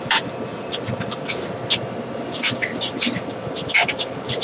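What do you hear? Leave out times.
Eyeshadow blending brush working over the eyelid: faint scattered scratchy clicks and brushing strokes.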